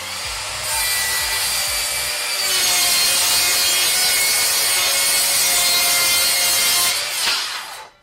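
Makita GSR01 40V 7-1/4-inch cordless rear-handle circular saw spinning up and ripping along 3/4-inch plywood: a loud, steady cutting whine with sawing noise for about six seconds, running through the cut without bogging. Near the end the blade leaves the wood and the motor winds down.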